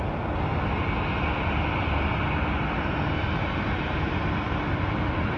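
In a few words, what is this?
jet aircraft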